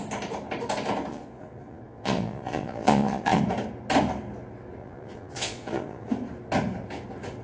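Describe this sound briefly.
A slatted sheet-metal ceiling reflector panel is being worked by hand into its frame. It gives a run of irregular sharp metallic clicks, knocks and rattles, broken by a few short pauses.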